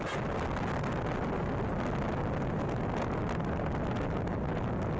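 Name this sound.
wind noise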